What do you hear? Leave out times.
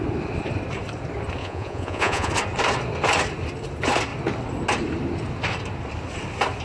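Handling noise from an aluminium stepladder being moved and climbed while a trailer cover is worked into place.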